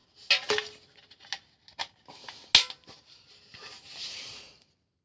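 Scattered clinks and knocks of a steel WWII German gas mask canister being handled and turned over, with a soft rustle about four seconds in; the sound then drops out completely near the end.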